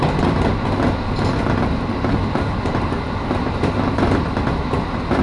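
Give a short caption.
Electric local train running along the line, heard from inside the front car: a steady rumble of wheels on the rails.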